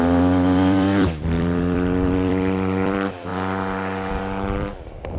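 Dirt bike engine revving hard as it accelerates up through the gears. The pitch climbs, drops sharply at each upshift, about a second in and again past the halfway point, and the sound fades near the end.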